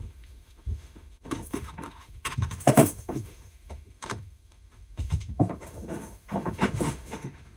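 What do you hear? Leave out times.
Kittens playing: a patter of small paws with scattered knocks and rattles, busiest in two spells.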